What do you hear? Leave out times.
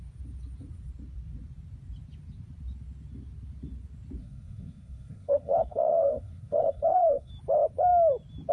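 Spotted dove cooing.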